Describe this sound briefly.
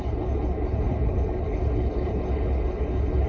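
CN diesel road-switcher locomotive rumbling slowly past at a crawl.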